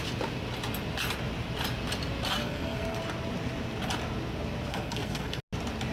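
Light scattered clicks and rattles of plastic-packaged plumbing parts being handled on metal pegboard hooks, over a steady low background hum of a large store.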